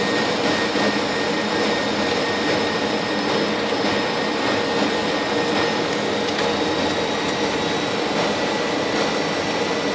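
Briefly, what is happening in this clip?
Steady flight-deck noise of a Boeing 737 on final approach: air rushing past the cockpit over a low engine hum, with a thin steady high whine.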